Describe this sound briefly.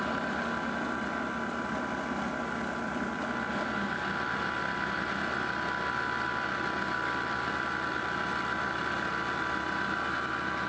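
Massey Ferguson 240 tractor's three-cylinder diesel running steadily, driving a flour chakki through its PTO shaft as it grinds wheat, with a steady high whine from the mill.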